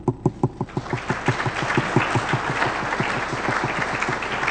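Audience applauding: a few separate claps at first, filling in to steady applause within about a second.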